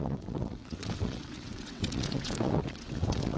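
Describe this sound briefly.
Storm wind buffeting a Garmin VIRB action camera's microphone in strong gusts, with scattered sharp ticks of rain striking the camera.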